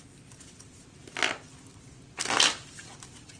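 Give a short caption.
A tarot deck being shuffled by hand.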